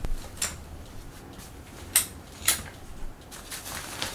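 Folding baby playpen frame being pulled up and locked: a few sharp clicks and knocks from the rails and latches, with fabric rustling between them.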